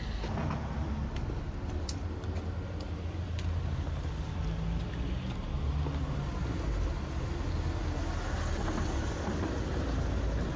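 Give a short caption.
Steady road traffic with a low engine rumble, and a few short knocks.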